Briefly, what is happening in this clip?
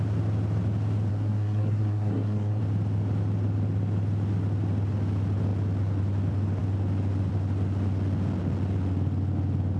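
Motorcycle engine running steadily at cruising speed, heard from the rider's helmet, as a constant low drone with no revving or gear changes.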